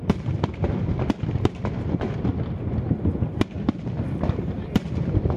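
Aerial fireworks bursting in a quick, irregular string of bangs over a continuous low rumble.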